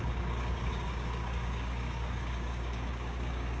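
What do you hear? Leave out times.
Volvo FM410 truck's six-cylinder diesel engine idling steadily, a deep even hum with no revving.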